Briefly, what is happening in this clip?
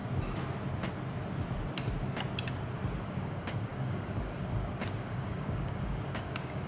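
A hex key unscrewing the bolts of carbon bottle cages on a bicycle frame.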